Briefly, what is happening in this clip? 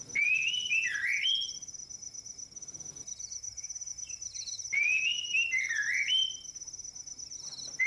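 White-rumped shamas (murai batu) calling to each other in courtship.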